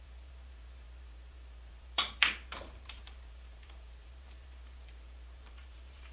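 A pool shot: the cue tip clicks against the cue ball, and a quarter second later the cue ball strikes an object ball with a sharper, louder click, followed by several lighter clicks of balls knocking over the next second. A few faint clicks follow near the end, over a steady low hum.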